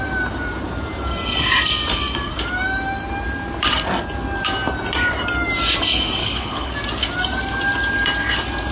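A siren wails in slow sweeps, falling and rising in pitch every four to five seconds. Over it, a metal spoon clinks sharply against a ceramic bowl three times in the middle.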